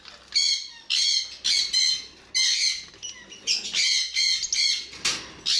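Caged parrots squawking, harsh screechy calls repeating about twice a second.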